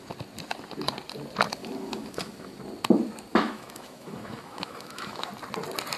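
Foil booster-pack wrapper crinkling faintly as fingers pick at its crimped top seal, with a few sharper crackles.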